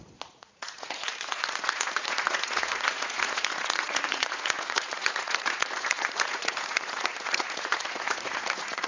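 Audience applause, starting about a second in and going on steadily as a dense patter of many hands clapping.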